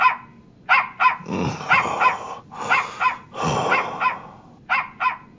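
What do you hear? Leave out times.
Mobile phone ringing with a dog-bark ringtone.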